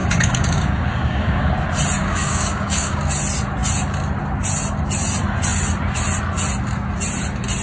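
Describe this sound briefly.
Rust-Oleum 2X aerosol spray paint can hissing in many short bursts as silver paint is laid on a plastic model car body.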